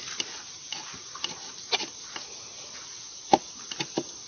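Knife cutting and prying small splinters from old chihuahuaco driftwood: irregular sharp cracks and scrapes of the blade in the wood, the loudest snap near three and a half seconds in.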